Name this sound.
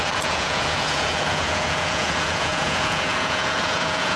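vehicle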